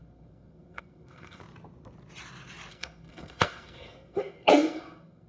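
Paper pages of a picture book rustling as they are turned, then a woman sneezes loudly about four and a half seconds in.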